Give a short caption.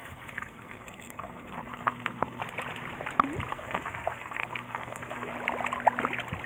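A small stream running, with wind buffeting the microphone and scattered clicks of handling.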